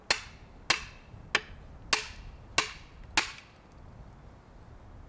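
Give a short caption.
Steel hammer striking the back of an axe head set into the top of a standing sapling, driving the blade down to split the wood for an arrow shaft.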